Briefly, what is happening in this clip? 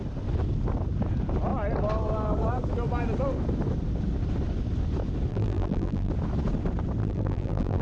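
Heavy wind buffeting the microphone over water rushing along the hull of a racing sailboat heeled over and sailing upwind. Short voices break through a few times.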